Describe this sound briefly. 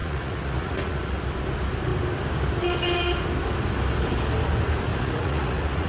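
Steady street traffic rumble.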